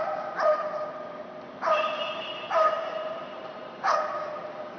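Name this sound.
dog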